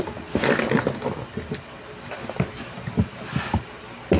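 Makeup items being handled: a scattered series of clicks and light knocks, with a brief rustle about half a second in and a sharper knock near the end.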